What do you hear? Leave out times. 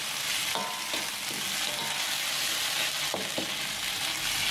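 Ground spice paste of chili, shallot and garlic sizzling as it fries in hot oil in a steel wok, stirred with a spatula, with a few short knocks.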